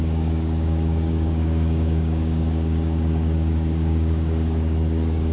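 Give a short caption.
Piston engine and propeller of a high-wing light aircraft running steadily in level flight, heard from inside the cabin as a loud, unchanging low hum.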